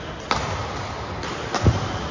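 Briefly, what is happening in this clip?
Badminton rally: rackets striking the shuttlecock in sharp cracks.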